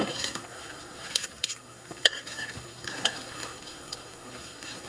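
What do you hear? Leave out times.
Metal fork and spoon clinking and scraping against ceramic bowls as beaten egg is mixed into flour-coated mushrooms. Sharp clinks come throughout.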